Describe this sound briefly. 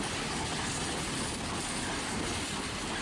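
Freight train wagons rolling past at close range, steady and loud, with the wheels clattering over the rail joints in a continuous clickety-clack.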